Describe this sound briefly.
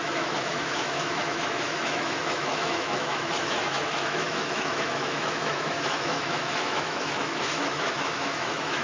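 Handheld butane blowtorch flame hissing with a fluttering roar as it sears the skin of braised pig's trotters.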